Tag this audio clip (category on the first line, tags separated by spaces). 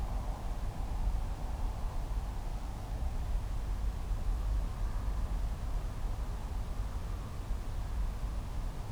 Soundscapes > Nature
soundscape nature raspberry-pi alice-holt-forest meadow field-recording natural-soundscape phenological-recording